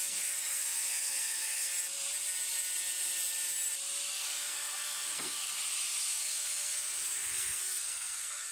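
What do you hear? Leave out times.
Corded angle grinder running steadily, its disc grinding rust off a small anvil.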